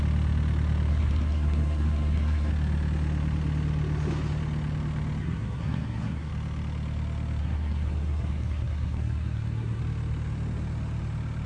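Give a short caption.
Komatsu PC80MR-3 midi excavator's diesel engine running steadily.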